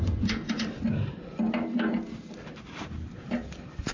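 Irregular metallic clicks and knocks from a spanner working the drum-brake adjuster on a Ferguson TE20 wheel. The sharpest knocks come near the end.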